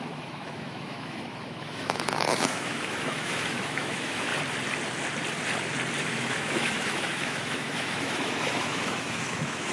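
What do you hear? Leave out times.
Boat under way on a river: water rushing along the hull and wind on the microphone in a steady rush, with a faint steady low hum underneath.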